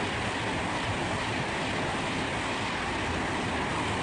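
Class 390 Pendolino electric train passing close at speed without stopping: a steady, loud noise of wheels on rail and rushing air.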